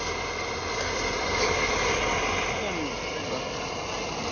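Portable gas camping stove burner running with a steady rushing roar under a cooking pot.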